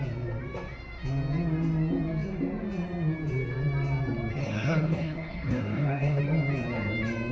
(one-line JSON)
{"title": "Taipei City Hakka Cultural Park - walk in the Park", "date": "2013-10-20 15:30:00", "description": "Hakka Culture Festival, Binaural recordings, Sony PCM D50 + Soundman OKM II", "latitude": "25.02", "longitude": "121.52", "altitude": "12", "timezone": "Asia/Taipei"}